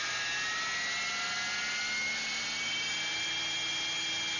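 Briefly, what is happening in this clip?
Model helicopter's motor and rotor heard from inside its fuselage: a whine that rises in pitch as it spools up.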